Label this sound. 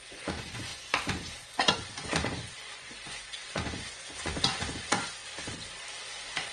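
frying pan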